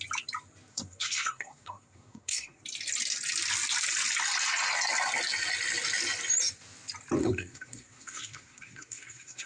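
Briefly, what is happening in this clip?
Potatoes being washed in a cooking pan: hands splash and rub them in the water.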